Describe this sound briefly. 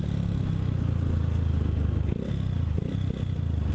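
Motorcycle engine running under way in traffic, heard from a helmet-mounted camera with wind rushing over the microphone; the engine note rises and falls with the throttle.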